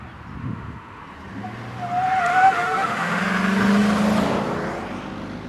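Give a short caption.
Pickup truck engines driving past and accelerating, revving up and down in several rising pitch sweeps.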